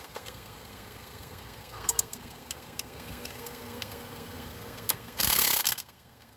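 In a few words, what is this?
impact wrench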